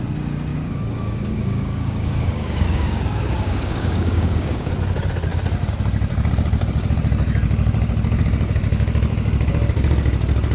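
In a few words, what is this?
vehicle engine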